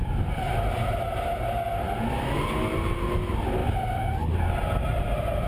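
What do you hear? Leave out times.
BMW E36 M3's straight-six engine revving up and falling back again and again through a drift, heard from inside the cabin, with the tyres skidding.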